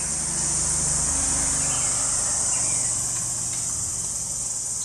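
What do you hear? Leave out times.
Steady high chirring of insects, swelling and fading slowly.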